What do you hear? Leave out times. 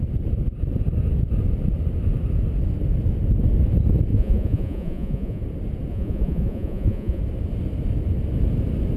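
Wind rushing over the camera microphone in flight under a paraglider: a steady, loud, low rumbling buffet.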